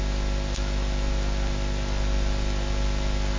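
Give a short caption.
Steady electrical hum and hiss from a computer microphone's background.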